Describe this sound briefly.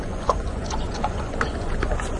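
Dogs taking and chewing small jerky treats.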